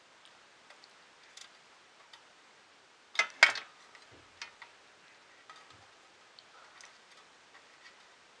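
Small clicks and taps at an irregular pace from handling a screw and parts against a 3D printer's metal frame during assembly, with two louder clicks close together about three and a half seconds in.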